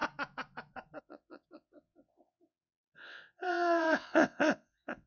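A man laughing hard: a quick run of laughs, about six a second, that fades away, a breath in, then a loud drawn-out cry falling slightly in pitch, followed by another run of laughs.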